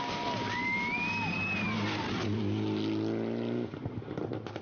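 Turbocharged Mitsubishi Lancer Evolution rally car driving hard past, its engine revving up under acceleration. Just before the end the throttle shuts and the exhaust crackles and pops with a rapid series of sharp backfires.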